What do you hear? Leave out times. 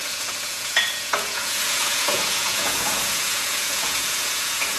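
Food sizzling and frying in a hot pan.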